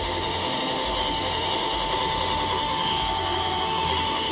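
12 V DC diaphragm spray pump running dry off a battery with a steady, even hum and whine. Its pump head is freshly rebuilt with a new repair kit, and it runs very smooth, like a new motor.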